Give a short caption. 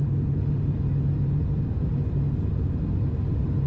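Cabin noise of an ATR 72-600 turboprop in descent, heard at a window seat beside the propeller: a loud, steady low propeller drone with airflow hiss.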